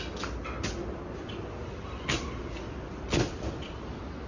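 A long-handled spade being driven into garden soil: a handful of short chops and scrapes, the loudest a little over three seconds in.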